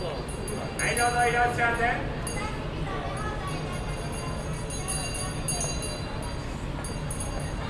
yokohama, chinatown, man with bell
At the west side entrance to Yokohama chinatown. A chinese man with a bell announcing his shops goods. In the background steps and voices of passengers.
international city scapes - social ambiences and topographic field recordings